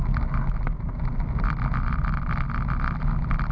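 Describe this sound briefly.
Honda PC800 motorcycle's V-twin engine running at a steady cruise, with wind and road noise over the bike.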